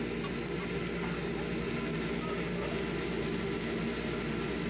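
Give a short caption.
Fried rice sizzling on a flat steel griddle while two metal spatulas scrape, chop and toss it, with frequent sharp clicks of the blades striking the steel. A steady low hum runs underneath.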